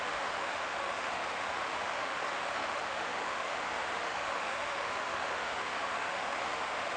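Steady cockpit noise of an ATR 42 turboprop airliner in flight: the unchanging drone of its engines and propellers under a rushing hiss of airflow.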